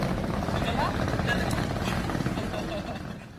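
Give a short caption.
Background chatter of several people talking at once over a low steady rumble.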